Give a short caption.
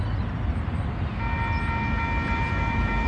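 Approaching diesel freight train, a loaded cement train led by locomotive TR11: a low rumble that grows steadily louder.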